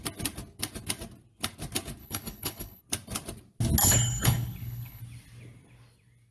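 Manual typewriter keys striking in quick runs with brief pauses. About three and a half seconds in comes a louder strike with a ringing tone, the typewriter's bell, fading out over a second or two.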